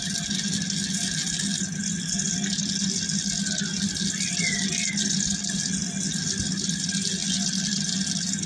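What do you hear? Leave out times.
Steady low hum with an even hiss, typical of running reef-aquarium pumps and moving water.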